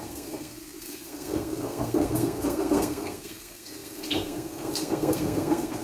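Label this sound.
running water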